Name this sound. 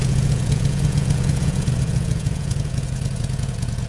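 motorcycle engine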